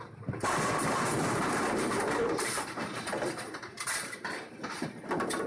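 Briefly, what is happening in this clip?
AMF 82-70 bowling pinsetter running: a continuous mechanical clatter of knocks and rattles from its moving parts and the pins it carries.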